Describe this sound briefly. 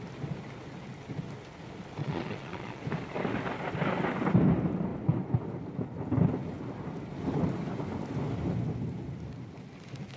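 Heavy rain hissing on wet ground.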